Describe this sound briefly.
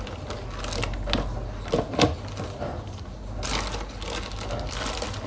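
Crinkling and rustling handling noises with a few sharp clicks as pickled rau móp (Lasia spinosa) stems are added to and moved about in a plastic colander, over a faint low hum.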